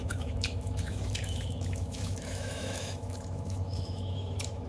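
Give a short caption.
Close-up eating sounds of rice and omelette eaten by hand from a brass plate: fingers squelching and mixing the food, with wet chewing and biting and many small clicks and smacks.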